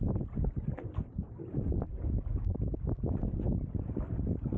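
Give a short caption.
Wind buffeting the camera's microphone on an open boat at sea, a continuous low rumble broken by uneven gusty thumps.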